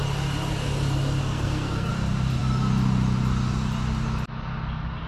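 A motor vehicle engine running steadily, a low hum that rises slightly in pitch partway through. About four seconds in there is an abrupt cut to a duller version of the same engine hum.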